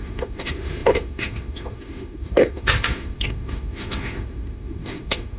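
A person chewing food close to the microphone, faint, with a few sharp clicks and smacks now and then.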